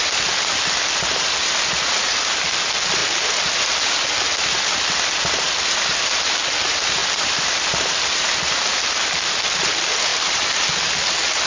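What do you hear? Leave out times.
Steady rain falling: an even, bright hiss of many drops that does not change.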